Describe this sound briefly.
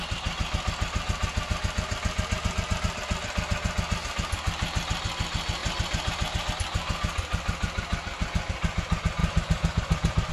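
Royal Enfield Bullet's aluminium-alloy AVL single-cylinder four-stroke engine idling with an even thump.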